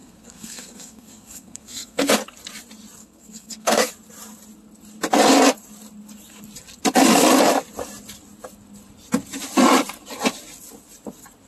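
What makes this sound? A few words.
snow shovel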